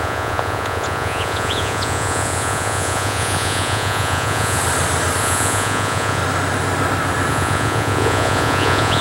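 Diesel freight locomotives working upgrade, a steady low throbbing engine rumble that grows a little louder, with a high hiss above it and a couple of short high chirps.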